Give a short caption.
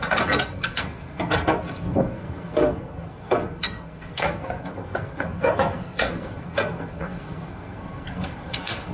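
Hand tools working the gas tank's mounting bolts under a 1979 Jeep Cherokee: irregular ratchet clicks and metallic clacks in short clusters, over a steady low hum.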